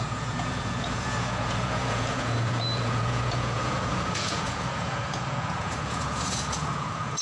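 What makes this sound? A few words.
metal parts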